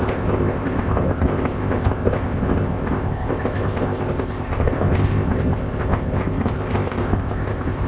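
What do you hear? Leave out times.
Many fireworks exploding at once, their bangs running together into a steady rumble with sharper cracks scattered on top.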